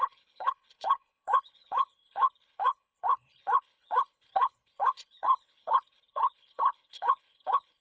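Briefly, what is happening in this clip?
White-breasted waterhen call played back as a lure from a small speaker.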